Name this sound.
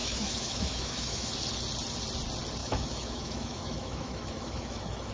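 frying pan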